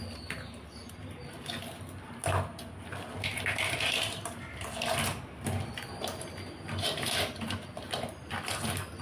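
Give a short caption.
Raw crabs' hard shells clattering and knocking against each other and the basket as hands sort through them, with scraping and rustling in between.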